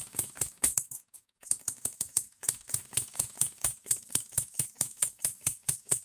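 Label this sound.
model engine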